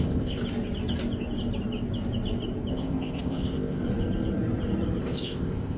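Easter Egger chicks peeping: quick runs of short, high peeps, busiest in the first half, with one louder peep about four and a half seconds in, over a steady low hum.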